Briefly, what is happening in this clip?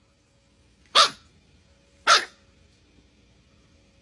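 A puppy barking.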